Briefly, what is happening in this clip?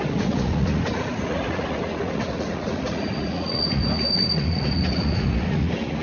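Covered hopper cars of a freight train rolling past, steel wheels clacking over the rail joints over a steady heavy rumble.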